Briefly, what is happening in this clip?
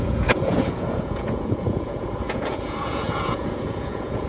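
Diesel engines of a JCB 3DX backhoe loader and a Mahindra tractor running steadily while the backhoe digs and dumps soil, with a few short knocks.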